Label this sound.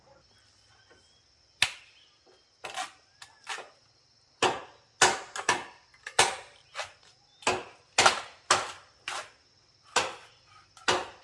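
chopping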